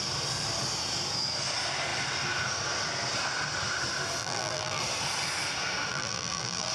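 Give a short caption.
Steady, dense droning rush of sound with a faint high whine on top and no separate events.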